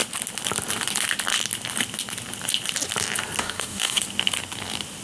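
Plastic Haribo sweet bag crinkling as it is handled and folded, an irregular run of crackles that dies down about four seconds in.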